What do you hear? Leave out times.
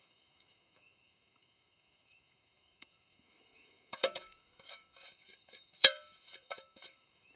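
Metal cookware clinking: an enamelware plate and utensils knocking against a cast-iron skillet and the wire grill grate over a campfire.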